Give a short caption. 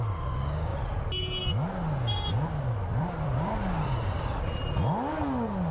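Kawasaki Z900's inline-four on its stock exhaust revved in a series of throttle blips while barely rolling.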